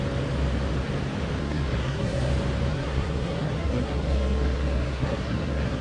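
Engine of a small boat under way, running steadily: a constant low rumble with a steady droning hum and a hiss of wind and water over it.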